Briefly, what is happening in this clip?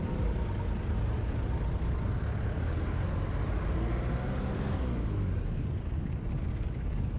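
Wind rumbling on the microphone of a moving bicycle, mixed with city traffic. Motor vehicles pass close by.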